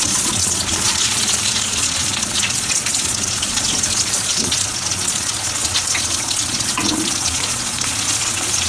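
Flour-coated fish pieces deep-frying in hot oil in a kadhai, a steady sizzle full of small crackles, with a slotted spoon moving through the oil to turn them.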